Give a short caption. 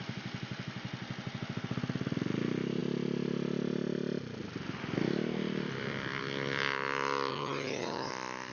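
Honda Vario 110 scooter engine, bored up to 130cc and fitted with a racing exhaust, revving and accelerating in several pulls, its pitch climbing and dropping back each time.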